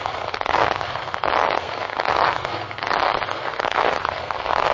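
Audio of neurons in a monkey's motor cortex picked up by intracortical electrodes: dense crackling of spikes that swells into bursts about every three-quarters of a second as the animal walks.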